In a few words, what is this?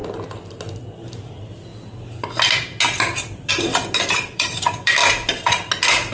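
pots and utensils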